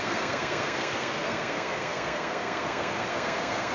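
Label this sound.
rain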